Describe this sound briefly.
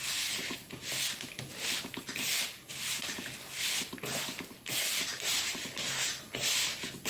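Hands rubbing warm fat into flour in a plastic mixing bowl.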